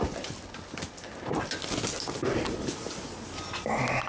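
An Australian Shepherd mix puppy mouthing and chewing right at the microphone, with irregular soft clicks, snuffles and rustles of fur.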